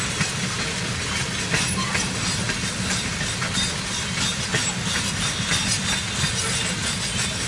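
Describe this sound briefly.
Freight train cars, mostly tank cars, rolling steadily past: a continuous low rumble of wheels on rail with scattered clicks and clacks from the wheels crossing rail joints.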